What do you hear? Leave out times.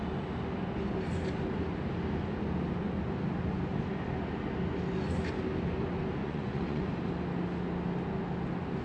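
Steady city background hum heard from high above busy streets.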